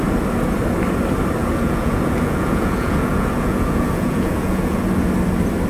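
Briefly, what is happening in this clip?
Cabin noise of an Embraer ERJ145 taxiing after landing: a steady rumble and hiss from its rear-mounted Rolls-Royce AE 3007 turbofans at idle and the cabin air.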